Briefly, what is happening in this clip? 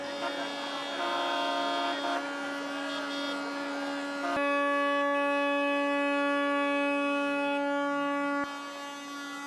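Tractor horn blaring in one long, steady note over the voices of a crowd.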